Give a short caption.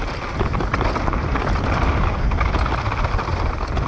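Downhill mountain bike ridden fast down a dirt trail: wind buffeting the camera microphone in a steady low rumble, with tyres rolling over the dirt and stones and the bike rattling in many small clicks and knocks.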